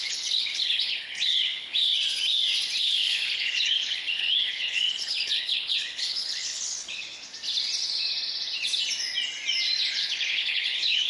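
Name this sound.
birds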